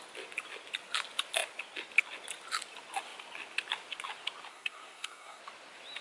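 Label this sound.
plant snapping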